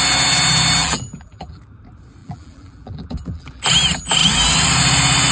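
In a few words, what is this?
power drill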